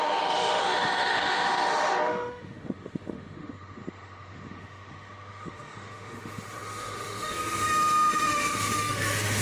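A diesel freight locomotive's multi-tone horn sounds one long blast of about two seconds near the start. The locomotives' diesel engines then drone louder and louder as the train approaches and passes, with engine whine gliding slowly down in pitch.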